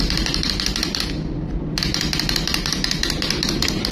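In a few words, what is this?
wind-up toy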